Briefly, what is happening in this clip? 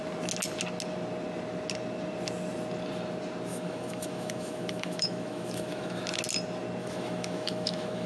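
Small clicks and taps of a hydraulic battery-terminal crimper and a copper lug terminal being handled at a bench vise: a few scattered clicks.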